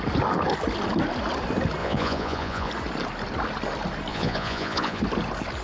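Water lapping and splashing against the hull of a Hobie sail kayak under way in a breeze: a few sharper slaps in the first second, then a steady wash of water along the hull.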